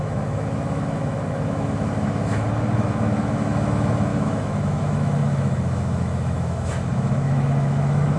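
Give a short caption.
Loaded Mitsubishi Fuso Super Great logging truck's diesel engine coming slowly downhill toward the listener, growing steadily louder, its engine note stepping up and down in pitch as it crawls over the rough, potholed road.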